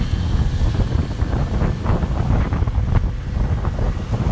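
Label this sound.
wind noise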